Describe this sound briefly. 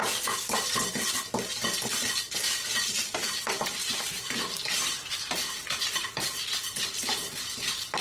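A wooden spatula stirs and scrapes whole spices (coriander seeds, dried red chillies, leaves) roasting in a wok for biriyani masala. The seeds and spatula make a steady light crackle with many quick clicks against the pan.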